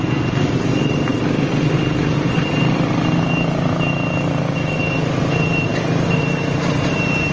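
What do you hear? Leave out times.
Street traffic with the engines of a lorry, a small farm tractor-trailer and motorcycles running and passing.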